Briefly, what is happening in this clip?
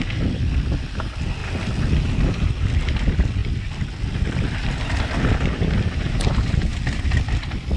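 Wind buffeting the microphone and tyres rumbling over a dirt trail as a mountain bike descends at speed, with a few sharp clicks scattered through.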